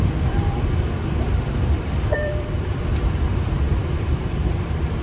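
Steady low rumble and hiss of cabin noise in a Boeing 737-800 cockpit during taxi, with two short faint tones about a half and two and a half seconds in.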